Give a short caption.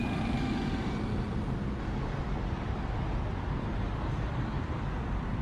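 Busy city street traffic running steadily.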